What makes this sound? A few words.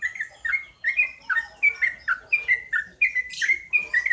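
bulbul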